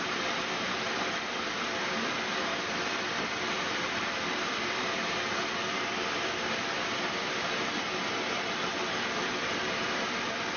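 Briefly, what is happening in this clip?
Steady, loud hiss of steam from a Walt Disney World Railroad steam locomotive, with a faint even hum under it and no chuffing.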